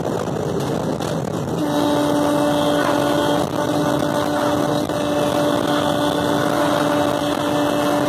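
WAP-5 electric locomotive's horn sounding one long steady blast, starting about one and a half seconds in and lasting about seven seconds with a brief break near its start, then a short toot at the very end. Underneath is the steady rumble and wind noise of the cab running at around 150–160 km/h.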